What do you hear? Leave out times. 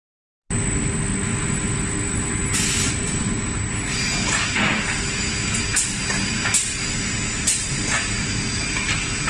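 Leabon SG612J six-sided CNC drilling and milling machine working a furniture panel.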